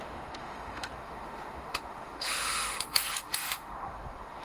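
A Makita DTW190 cordless impact wrench being handled: a few light clicks, a brief rasp about two and a half seconds in, then a quick run of four or five sharp plastic clicks.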